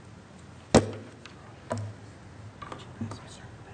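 A single sharp thump about a second in, the loudest sound here, followed by faint murmured voices.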